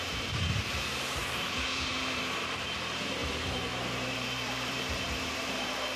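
Countertop blender motor running steadily at speed, liquefying a green salsa in its glass jar: a constant whir with a steady hum under it.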